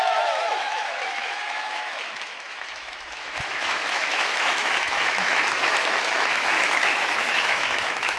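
Theatre audience applauding. The clapping eases off around two and a half seconds in, swells again about half a second later and stops just before the end.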